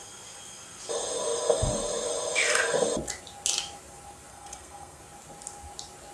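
Hen's egg tapped sharply on the rim of a glass, then a few faint clicks of shell as it is pulled apart. Before the tap, a steady hum with several fixed tones runs for about two seconds and ends in a falling whine.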